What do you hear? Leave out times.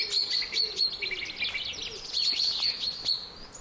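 Woodland birds singing in spring.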